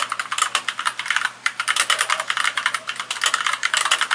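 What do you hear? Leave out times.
Typing on a backlit mechanical keyboard.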